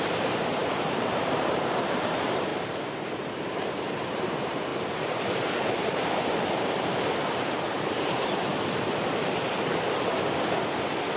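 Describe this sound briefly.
Ocean surf breaking and washing onto the shore.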